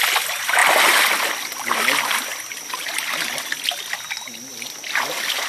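Shallow creek water splashing and sloshing in bursts as a person wades through it and churns it with his arms and legs.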